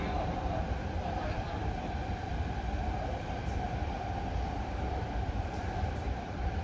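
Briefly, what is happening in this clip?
Cabin noise inside a Hyundai Rotem/Mitsubishi K-Train electric multiple unit running along the line: a steady, loud rumble of wheels and running gear with an even mid-pitched drone over it.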